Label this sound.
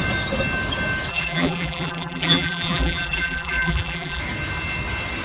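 crossing bell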